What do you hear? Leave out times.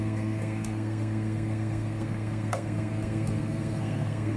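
Steady low hum of running bakery machinery.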